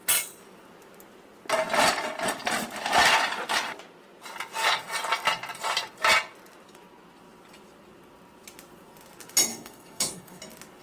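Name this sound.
hammer and anvil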